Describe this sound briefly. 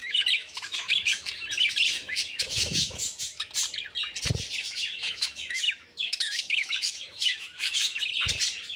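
Budgerigars chattering and warbling almost without pause, a dense run of quick high chirps and squeaks with short breaks, with a few dull thumps now and then.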